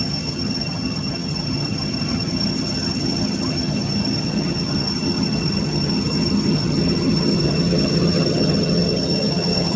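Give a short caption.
Steady outdoor background noise.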